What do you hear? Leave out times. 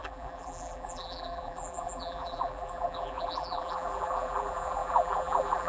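An approaching train on the adjacent line, GWR Castle class steam locomotive 5043 Earl of Mount Edgcumbe at speed, growing steadily louder as a rising rail hum and rumble.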